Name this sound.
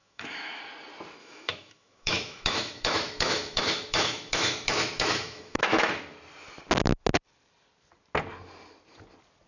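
hammer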